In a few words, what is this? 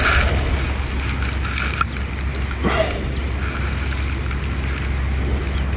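boat engine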